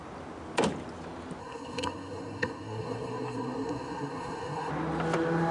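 A sharp snap about half a second in as the plastic brake fluid reservoir is pulled free of the master cylinder's rubber grommets, followed by a few light plastic clicks. Behind it, a vehicle engine hum slowly rises in pitch and grows louder toward the end.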